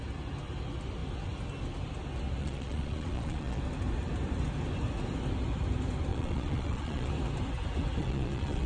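Steady road and engine rumble of a moving vehicle heard from inside the cab, heaviest in the low end and growing slightly louder toward the end.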